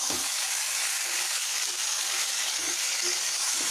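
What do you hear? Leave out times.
Chicken and potato pieces sizzling as they fry in oil and spices in a metal kadai, stirred with a spatula that scrapes and knocks against the pan.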